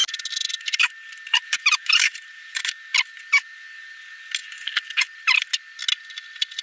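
Irregular small clicks, ticks and rustles of hands handling motorcycle wiring and small parts, with a faint steady high-pitched whine underneath.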